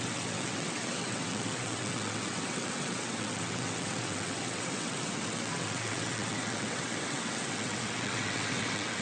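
Steady engine and propeller drone of the aircraft in flight, heard on board: a constant low hum under a rush of air noise.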